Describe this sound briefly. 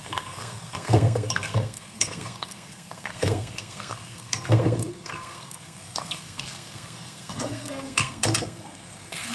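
Spatula stirring and scraping chopped ridge gourd and bari around a wok over a steady frying sizzle, with a few sharp scrapes and knocks of the spatula against the pan.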